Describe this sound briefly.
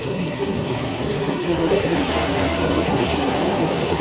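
Steady mechanical rumble with a low drone, like a passing motor vehicle.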